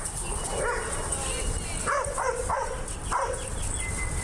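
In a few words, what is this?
dog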